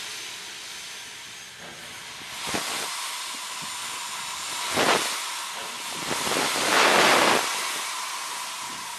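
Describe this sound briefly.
Steam hissing out low down around the cylinders of NZR WW class 4-6-4 tank locomotive WW 644 while she stands still. A steady hiss turns into several loud gushes.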